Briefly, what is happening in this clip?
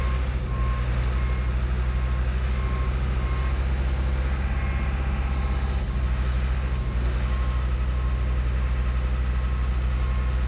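John Deere 850J crawler bulldozer backing slowly onto a lowbed trailer: its diesel engine runs with a heavy low hum while the backup alarm beeps repeatedly at an even pace.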